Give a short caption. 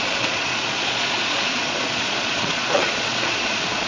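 Seasoned chicken pieces sizzling in a large aluminium pot on a gas stove, a steady hiss.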